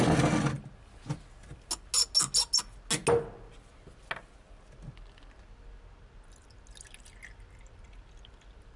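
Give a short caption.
Small metal clicks and taps of pliers working on a vintage gun-shaped lighter's parts.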